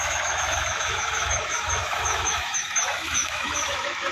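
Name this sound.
tractor engine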